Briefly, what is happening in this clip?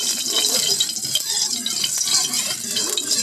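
Scattered knocks and clatters of handling.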